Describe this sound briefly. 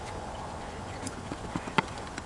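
Scattered light metallic clicks and taps from the parts of an old cast-iron Acme staple binder being handled and worked.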